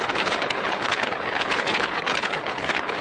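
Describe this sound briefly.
Wind rushing over the microphone of a camera on a bicycle moving at racing speed, a steady rush broken by frequent irregular buffeting gusts.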